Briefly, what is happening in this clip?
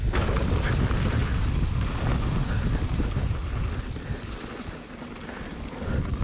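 Wind buffeting the microphone of a camera riding on a mountain bike descending a dirt trail, mixed with tyre roll on dirt and frequent knocks and rattles from bumps.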